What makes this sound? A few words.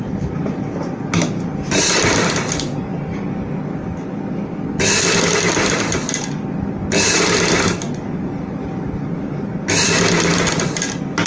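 sewing machine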